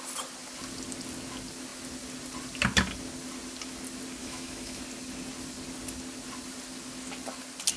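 A few sharp knocks of chopsticks against a frying pan as saucy noodles and a sausage are lifted: the loudest about two and a half seconds in, a lighter one later and another just before the end, over a steady low hum.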